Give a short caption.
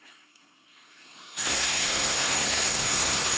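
Woodshop power tools.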